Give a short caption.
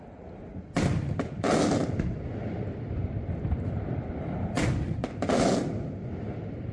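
Daylight aerial firework shells exploding in loud, sharp reports, mostly in pairs.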